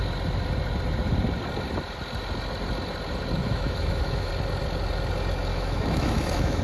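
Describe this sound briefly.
Case IH Magnum 275 tractor's diesel engine running steadily at idle just after being started, a deep rumble that swells a little in places.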